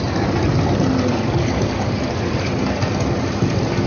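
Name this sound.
bathtub faucet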